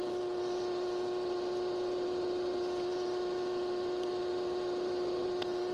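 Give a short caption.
Benchtop drill press running, a steady motor hum held at one pitch while a centering bit spots pilot holes in a metal plate.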